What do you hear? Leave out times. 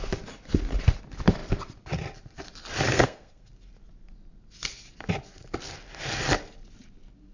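Cardboard box of disposable latex gloves being handled and torn open: dense crackling, tearing and clicking of the cardboard.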